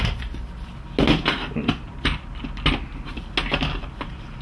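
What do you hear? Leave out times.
Scattered clicks and knocks of a plastic-housed ABS control module, with metal valve-coil sleeves, being handled and shifted on a workbench.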